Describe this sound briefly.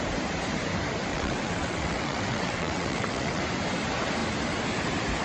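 Small rocky river rushing and splashing over stones in shallow rapids: a steady, even rush of water.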